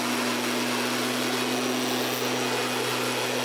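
STIHL backpack mist blower's two-stroke engine running at a steady speed as it blows out acaricide spray: a constant loud drone with an unchanging hum underneath.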